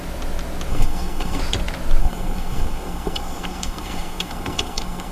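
Computer keyboard keystrokes: a handful of separate key clicks at irregular intervals as a short reply is typed at a terminal.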